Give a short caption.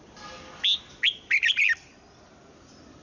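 Red-whiskered bulbul singing.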